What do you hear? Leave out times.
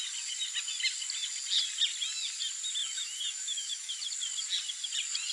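Wetland wildlife chorus.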